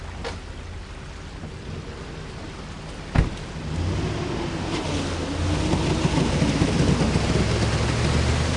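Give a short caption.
Off-road vehicles driving through a muddy, water-filled trail.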